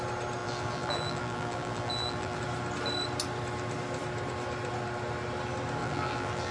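Steady low mechanical hum with a faint whine running through it, and three short high beeps about one to three seconds in.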